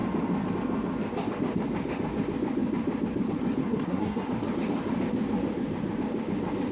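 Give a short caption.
Express passenger train running at speed, heard from the open doorway of a coach: a loud, steady rumble of the running gear with occasional clicks of the wheels over rail joints.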